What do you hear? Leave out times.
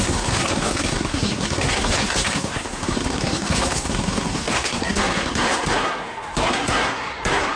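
Heavy gunfire in a shootout: rapid, continuous automatic fire that thins out to separate shots.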